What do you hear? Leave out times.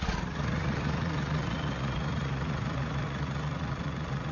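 A vehicle engine starting up and settling into a steady idle.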